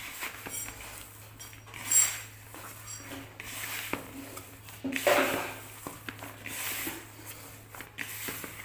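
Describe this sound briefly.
Hands kneading and pressing a soft cookie dough in a plastic bowl: irregular soft squishes and pats, with the bowl now and then knocking or scraping on the tray, over a steady low hum.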